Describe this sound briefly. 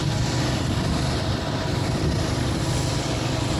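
An engine running steadily.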